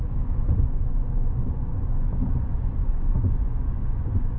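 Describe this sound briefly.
Steady low rumble of road and tyre noise from a Tesla Model S Plaid driving along, with no engine sound, only a faint steady tone above the rumble.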